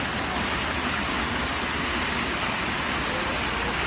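Steady rush of a fountain jet splashing back onto rock and into a pool.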